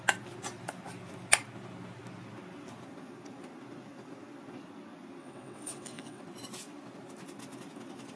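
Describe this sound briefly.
Steady low background hum with occasional sharp clinks of a metal spoon and knife against a stainless steel mixing bowl and cutting board while a crab-meat filling is stirred.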